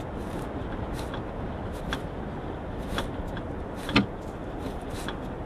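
A wheel wrench working on a car's wheel nuts: scattered light metallic clicks about once a second, with one sharper knock about four seconds in, over a steady hiss of outdoor background noise.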